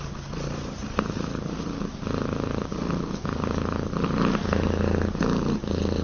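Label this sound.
cat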